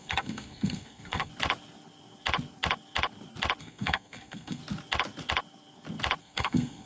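Typing on a computer keyboard: a string of separate key clicks at an uneven, unhurried pace, with short pauses between bursts.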